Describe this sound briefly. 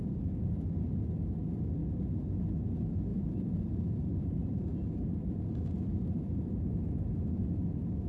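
Jet airliner heard from inside the cabin as it rolls along the runway: a loud, steady, low rumble of engines and wheels on concrete.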